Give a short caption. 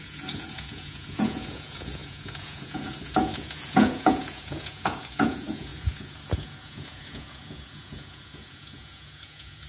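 Chopped garlic sizzling in hot oil in a non-stick wok.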